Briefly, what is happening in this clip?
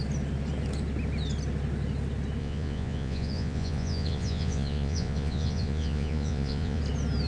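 Birds chirping and twittering, many short calls overlapping.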